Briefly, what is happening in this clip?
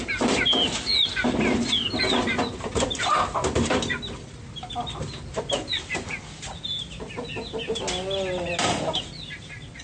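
Aseel chickens clucking and calling repeatedly.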